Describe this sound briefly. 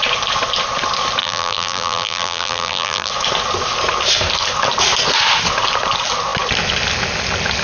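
Puppies eating softened kibble from a stainless steel feeding pan: wet lapping and chewing with irregular clicks and clinks of kibble and paws against the metal.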